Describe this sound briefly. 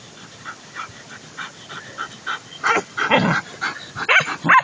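German Shepherd dogs barking and yipping as they run up. The barks start faint and grow louder and more frequent.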